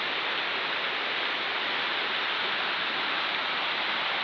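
Steady rushing of a river flowing over shallow rapids.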